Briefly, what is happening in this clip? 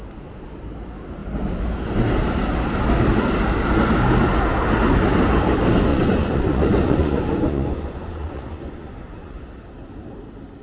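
A train passing.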